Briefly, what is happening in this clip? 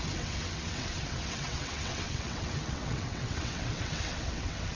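A vehicle on the move.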